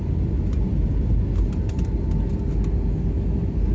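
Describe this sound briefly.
Steady low roar of a jet airliner's cabin noise during descent, heard from a window seat, with a faint steady hum above it.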